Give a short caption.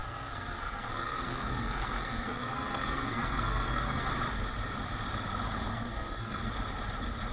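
Motorcycle engine running at a steady, even pace while riding along a rough dirt track, heard from the rider's seat with tyre and wind noise.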